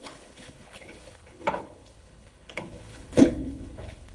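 Old wooden cabinet being handled: a few sharp wooden knocks and clicks, the loudest about three and a half seconds in.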